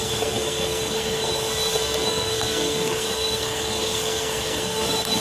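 A steady whirring drone with a held high whine over a lower hum. It starts suddenly just after the start and holds level until it cuts off abruptly at the end.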